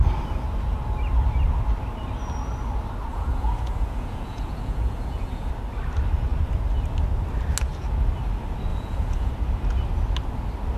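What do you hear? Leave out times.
Low wind rumble on the microphone, with a few sharp clicks and taps from handling gear in a small boat.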